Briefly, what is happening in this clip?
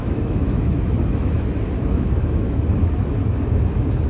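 Mitsubishi escalator running, a steady low rumble from the moving steps heard while riding it.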